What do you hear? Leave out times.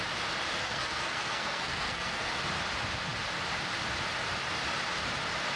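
Wind blowing across the camcorder microphone: a steady rushing noise with low buffeting rumble.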